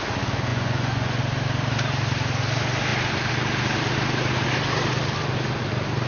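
A small motorbike engine runs steadily, with a low, even hum, as it drives through a flooded street. Water swishes and splashes around the wheels.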